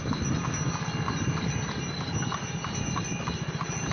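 Hooves of a pair of horses trotting on asphalt while pulling a carriage: a steady clip-clop of about three hoofbeats a second, over a steady low rumble.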